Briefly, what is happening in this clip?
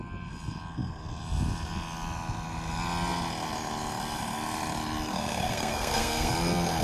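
Yak-55 aerobatic plane's engine and propeller during aerobatic flight.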